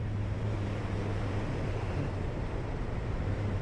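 1987 Kawasaki ZL1000's four-cylinder engine running steadily at road speed, with wind rushing over the microphone.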